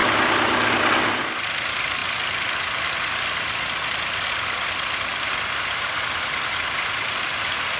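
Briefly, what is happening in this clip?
Vintage farm tractor engines running steadily as they plough a field.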